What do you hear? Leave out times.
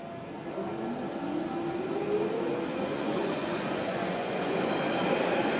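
London Underground tube train running, its motor whine rising steadily in pitch and the train growing louder over the rail noise.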